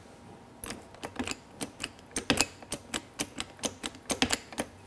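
A quick, uneven series of sharp clicks, several a second, beginning about a second in and stopping near the end. They come from working the hand pump of a fuel-injector pressure tester to force a stuck brake caliper piston out with hydraulic pressure.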